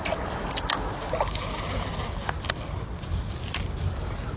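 Insects droning steadily at a high pitch in summer woodland. Two sharp clicks stand out, one about a second in and one near the end.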